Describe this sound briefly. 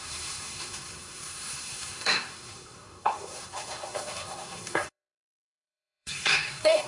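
Wooden spoon knocking and scraping against a nonstick frying pan as scrambled eggs are stirred and scraped out onto a plate, over a faint sizzle.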